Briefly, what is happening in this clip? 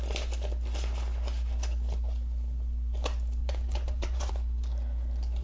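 Soft rustling and crinkling of clear plastic binder pockets and paper bills being handled, with a few scattered light clicks. A steady low hum runs underneath.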